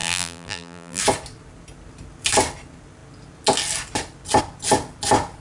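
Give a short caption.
Chef's knife chopping vegetables, including garlic chives, on a wooden cutting board.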